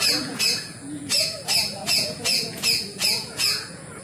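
A bird calling a rapid series of short, high notes, about three a second, with a brief break about a second in; the calls stop shortly before the end.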